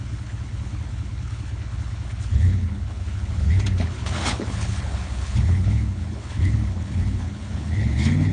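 Dodge Ram 1500 pickup's engine idling, then revving in several surges from about two and a half seconds in as the truck drives through a shallow creek, with water splashing around the tyres.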